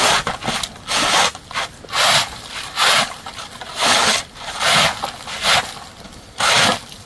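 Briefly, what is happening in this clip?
Bundled straw broom sweeping a plastic ground sheet.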